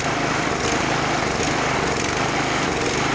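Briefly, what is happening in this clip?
Small single-cylinder petrol engine running steadily under load, driving a mill that grinds green leaves fed into it by hand.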